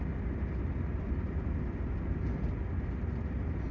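VW Golf Mk1 being driven at road speed, heard from inside the cabin: a steady, even mix of engine, tyre and wind noise with a strong low drone.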